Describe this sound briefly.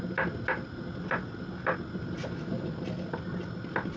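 A kitchen knife slicing peeled raw potatoes thinly on a wooden cutting board.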